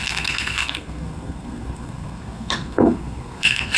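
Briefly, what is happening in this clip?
Handling of makeup containers and a small metal spatula scraping eyeshadow and glitter: a series of short scrapes, taps and clicks with pauses between them.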